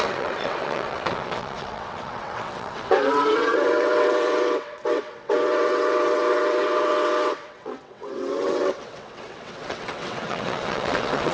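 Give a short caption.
Steam train running with a dense, rapid clatter of clicks over a steady rumble.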